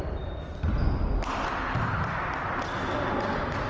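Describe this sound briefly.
Basketball game sounds on a gym's hardwood court.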